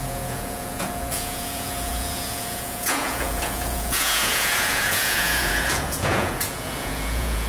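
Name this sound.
thermoformer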